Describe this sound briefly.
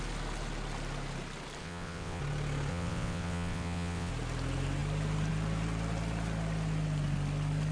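Nissan Patrol's engine pulling under load through a flooded mud track.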